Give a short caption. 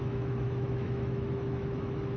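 Steady drone of a thermal bonded wadding line's fibre opening and feeding machines and blowers running, with a constant hum.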